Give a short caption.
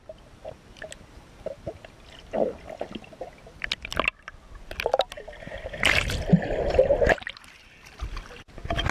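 Pool water splashing, bubbling and gurgling around an action camera held under the surface, the sound muffled as heard underwater.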